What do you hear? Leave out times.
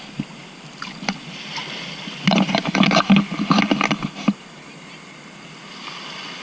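Water splashing at sea.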